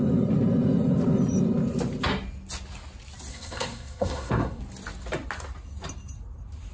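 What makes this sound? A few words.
hammer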